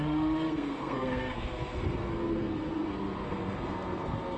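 Tuned 85cc reed-valve two-stroke Simson engine pulling under load while riding. Its note climbs for about the first second, drops, then rises briefly again and runs on steadily at high revs.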